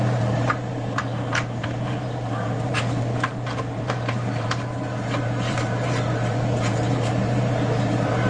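Small plastic clicks and taps as a Wi-Fi router's antenna is handled and fitted onto its connector, scattered irregularly over a steady low hum.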